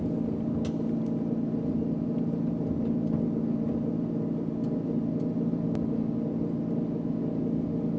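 Simulated single-engine piston aircraft engine sound from the flight simulator's sound system: a steady, even drone at reduced power during the descent, with a couple of faint clicks.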